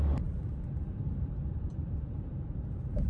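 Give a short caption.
Steady low rumble of road and engine noise heard from inside a moving road vehicle.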